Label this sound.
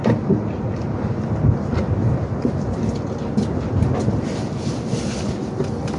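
knock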